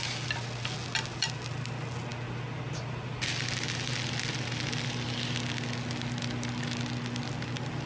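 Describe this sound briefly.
Sliced onions sizzling in a frying pan.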